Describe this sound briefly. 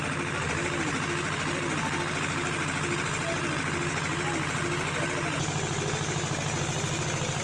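An engine running steadily at idle, with a fast even pulse.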